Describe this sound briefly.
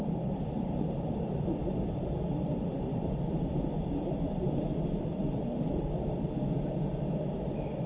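Steady, heavily muffled low rumble with no clear sounds standing out above it, typical of a faulty recording.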